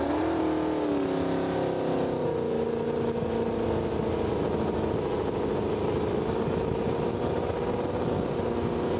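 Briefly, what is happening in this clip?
Picklefork tunnel-hull race boat's engine running hard at speed under a heavy rush of wind and water.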